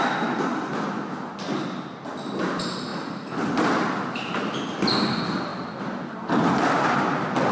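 Squash rally: the rubber ball smacking off rackets and the court walls in sharp strikes about a second apart, with short squeaks of sneakers on the wooden floor.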